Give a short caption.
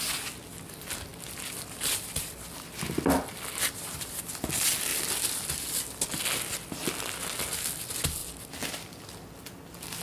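Wooden rolling pin rolling and pressing pastry dough on a bamboo cutting board.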